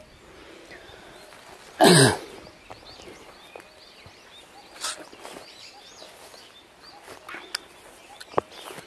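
A man's single short, loud sneeze about one and a half seconds in, against a quiet background of faint scattered bird chirps and a few light clicks.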